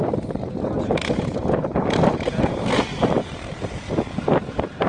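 Yamaha Raptor 660 quad bike's single-cylinder four-stroke engine running as it is ridden across the sand, heard from a distance and mixed with wind buffeting the microphone.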